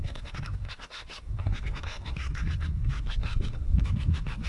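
Hand scraper scraping loose old varnish off weathered wooden tabletop slats in quick, short, repeated strokes, several a second, over a low rumble.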